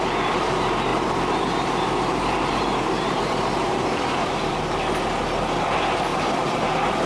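Tractor engine running steadily under way, heard from inside the cab, with a constant hum and road noise from the rough track.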